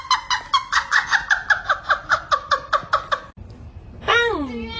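A woman laughing hard in a rapid, even run of high-pitched 'ha' pulses, about five or six a second, for about three and a half seconds. After a short break a cat meows: one long call falling steeply in pitch, then a fainter one.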